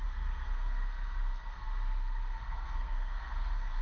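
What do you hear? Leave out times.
Vehicle driving slowly along a rutted dirt track: a constant heavy low rumble that keeps wavering in strength, with a steady hiss of road and running noise over it.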